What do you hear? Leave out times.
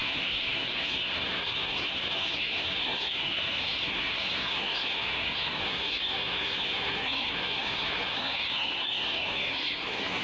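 Birds chirping continuously, a chorus of many short, high calls over a steady outdoor hiss.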